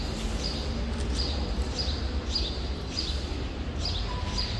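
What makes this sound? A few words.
bird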